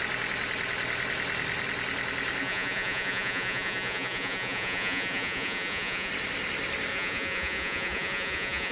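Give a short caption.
Band sawmill running and sawing a large mahogany log into boards: a steady, loud mechanical noise of the drive and blade with a high whine.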